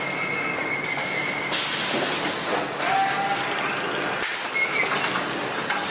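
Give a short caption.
Pneumatic crate-stacking machine at work.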